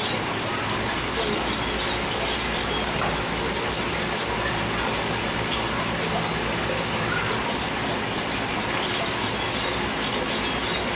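A steady hiss like running water, with a low hum under it and one short click a little under three and a half seconds in.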